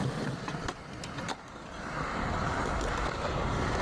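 Skateboard wheels rolling on smooth skatepark concrete, with a couple of sharp clacks about a half and one seconds in and the rolling growing louder toward the middle. A brief high squeak near the end.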